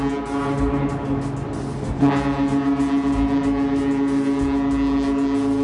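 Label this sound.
ship horn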